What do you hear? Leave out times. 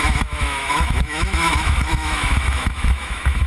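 2011 Yamaha YZ125's two-stroke single-cylinder engine under riding load, revving up and down over and over as the rider works the throttle and gears.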